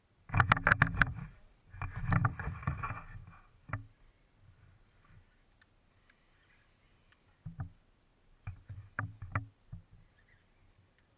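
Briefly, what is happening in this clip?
Small waves slapping and knocking against the side of a fishing boat's hull in irregular bursts, with quieter gaps between them.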